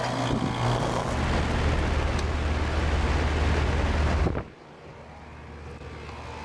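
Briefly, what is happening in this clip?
A Lennox 5-ton central air condenser starts up when its disconnect is thrown.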